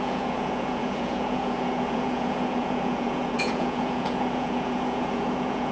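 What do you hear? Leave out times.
Steady appliance hum.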